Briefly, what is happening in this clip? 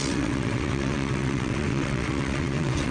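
Steady rumble of a New York City subway car heard from inside as the train moves off after its doors close, with a few faint clicks.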